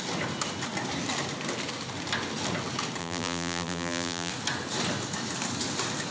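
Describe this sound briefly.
Automatic rusk packing machine running: a steady, dense mechanical clatter with many small clicks and rattles.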